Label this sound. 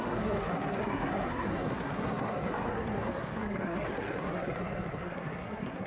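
backhoe loader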